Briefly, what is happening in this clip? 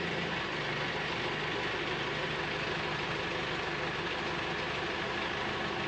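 Backhoe loader's diesel engine running steadily at low revs as the machine creeps slowly forward.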